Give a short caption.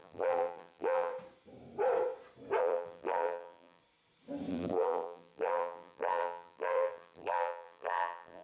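A dog barking repeatedly.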